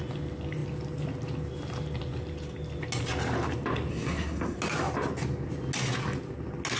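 Metal spatula scraping and clinking against a metal kadai as thick paneer gravy is stirred. There are a handful of separate strokes from about two and a half seconds in, the loudest near the end.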